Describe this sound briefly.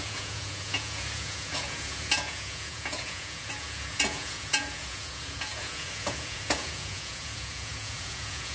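Chicken pieces sizzling in their own rendered fat in a metal pot, with a metal spoon clinking and scraping against the pot as they are stirred.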